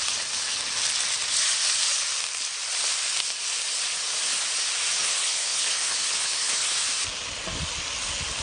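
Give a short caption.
Steady sizzle of vegetables and spices frying in oil in an iron kadai, with stirring.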